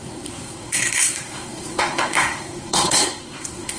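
Eggs being cracked by hand into an enamel bowl of grated pumpkin: a few short, sharp clicks and taps of eggshell, the loudest pair about three seconds in.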